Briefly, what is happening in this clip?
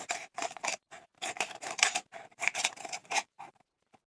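Scissors snipping through the thin plastic wall of a small soda bottle, cutting it into strips.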